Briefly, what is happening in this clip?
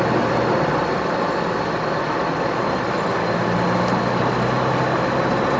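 Iveco Stralis truck on the move: the diesel engine runs steadily under road noise.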